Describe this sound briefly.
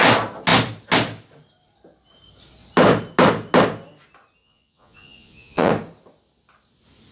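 Hammer blows on wooden floor planks, nailing down the boards.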